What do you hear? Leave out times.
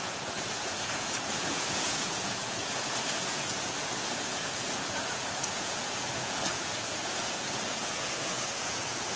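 Water of a waterfall cascade rushing over rock into a pool, a steady full-range rush.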